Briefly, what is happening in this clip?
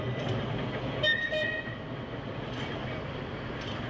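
Manx Electric Railway Winter Saloon tram No.21 running on a curve: a steady low rumble with uneven clicks as the wheels pass over rail joints.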